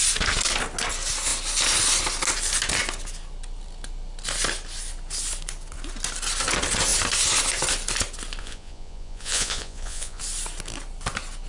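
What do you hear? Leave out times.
A square sheet of origami paper being folded by hand: rustling as it is lifted and bent, and sharp swipes as the creases are pressed flat, in irregular strokes with short pauses between folds.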